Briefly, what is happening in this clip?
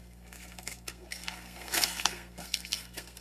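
Protective paper backing being peeled off an acrylic quilting ruler.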